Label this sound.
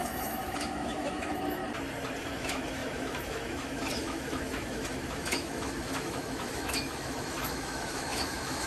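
band saw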